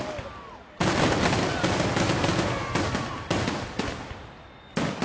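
Fireworks grand finale: a loud shell burst about a second in, followed by dense crackling and popping that fades away, then another loud burst near the end.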